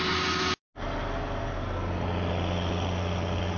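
Tractor engine running steadily, with a short break about half a second in, after which a steady low engine drone carries on.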